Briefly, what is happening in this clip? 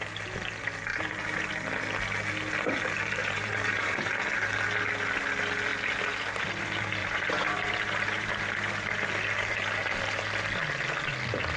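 Fried chicken pieces sizzling in a little hot oil in a pot as they are put back in and stirred, with scattered clicks and scrapes of the utensil.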